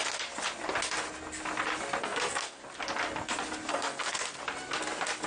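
PVC heat-shrink sleeve crinkling and crackling as it is handled and pulled down over a battery pack: a dense, irregular run of sharp plastic crackles.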